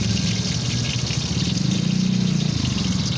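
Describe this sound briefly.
Hot cooking oil sizzling in a wok over a steady low burner rumble.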